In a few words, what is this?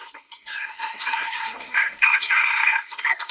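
rooster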